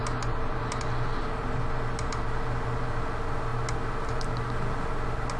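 Computer mouse clicking: scattered light clicks, several in quick pairs, over a faint steady electrical hum.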